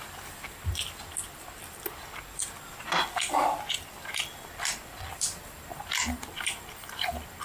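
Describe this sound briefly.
Close-miked chewing and wet mouth smacks of someone eating rice mixed with paneer masala by hand, an irregular run of sharp clicks and short squelches.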